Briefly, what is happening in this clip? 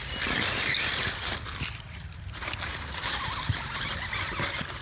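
Electric RC rock crawler, an Axial Wraith, crawling over rocks and dry leaves: its motor and drivetrain whining in spurts under rustling, crackling leaves and tyres scraping on stone, with a few brief pauses.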